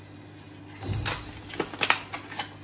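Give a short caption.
Paper packet of beeswax being torn open and handled: crinkling and rustling.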